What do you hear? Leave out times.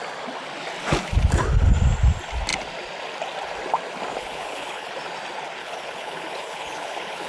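River current rushing steadily over shallow rocks.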